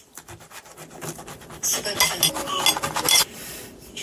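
A metal knife and fork cut a crisp honey rusk on a ceramic plate. The first two seconds are quiet, then comes a run of scraping and sharp clinks of cutlery against the plate, the loudest clink near the end.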